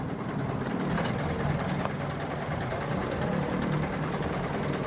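Diesel truck engine idling steadily, a low even hum.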